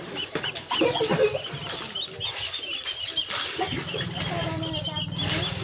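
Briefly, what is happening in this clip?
Water splashing and sloshing as it is scooped from a bucket with a plastic dipper and poured over bicycles.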